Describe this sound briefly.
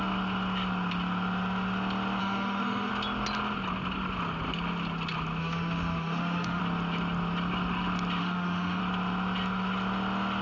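WISSOTA Pure Stock dirt-track race car's V8 engine at racing throttle, heard from inside the cockpit.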